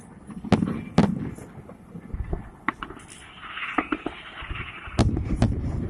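New Year's aerial fireworks shells bursting: a series of sharp bangs with rumbling low booms. A hissing stretch comes midway, and the booms pile up into a dense rumble near the end.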